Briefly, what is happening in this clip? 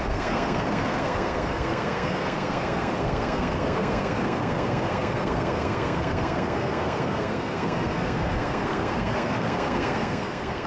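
Ocean surf breaking and washing up a sandy beach.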